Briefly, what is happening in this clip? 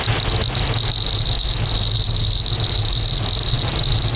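Wind rushing over a handlebar-mounted SJ1000 action camera and road rumble from a road bicycle descending at speed, with a steady high-pitched shrill running through it.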